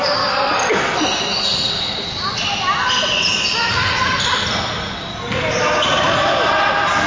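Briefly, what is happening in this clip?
A basketball bouncing on a hardwood gym floor among players' voices, all echoing in a large sports hall.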